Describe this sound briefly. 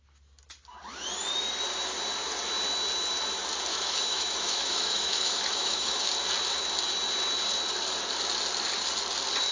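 A few light clicks.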